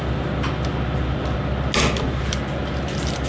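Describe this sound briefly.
Small metallic clicks and taps of pliers working a copper wire onto a light switch's terminal.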